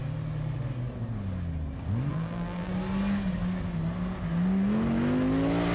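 Audi autocross touring car's engine racing on a dirt track. The revs fall away, jump up sharply about one and a half seconds in, hold briefly, then climb steadily and get loudest near the end as the car passes close and accelerates out of the corner.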